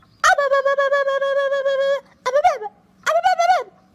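A voice wailing: one long held cry with a quick pulsing tremble, then two shorter cries that fall in pitch at the end.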